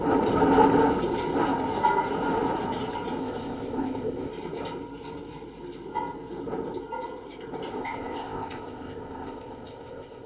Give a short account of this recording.
contact microphones attached to metal fence. day is very windy